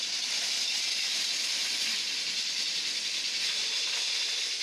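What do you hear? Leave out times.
Hopkins looping roller coaster train running along its tubular steel track: a steady, loud hiss of the wheels on the rails.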